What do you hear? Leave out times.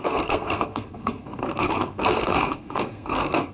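US coins clinking and clattering in a 3D-printed PLA coin sorter as its toothed dial is turned by hand.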